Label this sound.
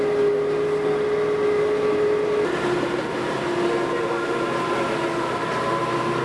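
boat engine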